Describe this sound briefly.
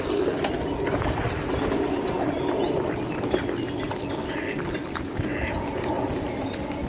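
Ducks quacking now and then over steady low background noise.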